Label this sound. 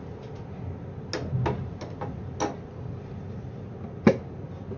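spoon and pan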